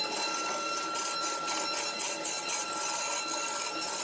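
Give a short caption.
Wood lathe spinning a large block of wood while a hand-held chisel cuts into it: a steady high tone from the running machine under a dense, rapid scraping chatter of the tool on the wood.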